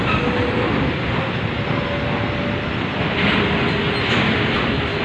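Steady mechanical rumble of a berthed ro-ro passenger ferry and vehicles rolling off its steel bow ramp during unloading, with a faint hum of machinery tones underneath.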